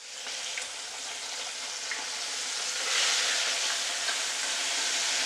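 Catfish pieces frying in hot oil in a wok, a steady sizzle that grows louder about three seconds in as a piece of fish goes into the oil.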